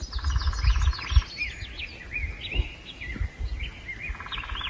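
Birds singing: a long run of quick, looping whistled notes rising and falling, with a lower buzzy trill near the start and again near the end.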